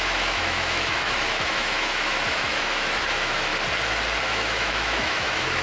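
Chicken pieces with onion, tomato and garlic frying in oil in a nonstick skillet: a steady sizzling hiss.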